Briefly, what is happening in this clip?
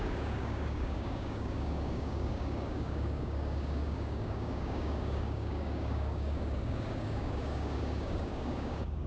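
Party fishing boat under way: a steady low drone from its engines, mixed with the rush of wind and wake water.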